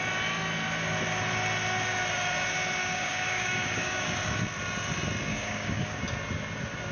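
Massey Ferguson 9500 Smart tractor's diesel engine running steadily under load as it tows a clay mixing machine. It drops a little in level and grows more uneven about four seconds in.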